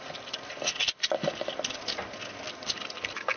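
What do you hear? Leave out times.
Close handling noise of masking tape being pulled off the roll and wrapped tightly around a rubber climbing shoe: irregular crackles, rustles and sharp clicks.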